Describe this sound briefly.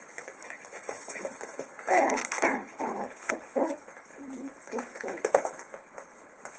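Five-week-old puppies playing.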